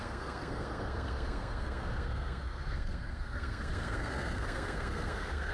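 Surf washing onto a sandy beach in a steady hiss, growing a little louder about three and a half seconds in, with wind rumbling on the microphone.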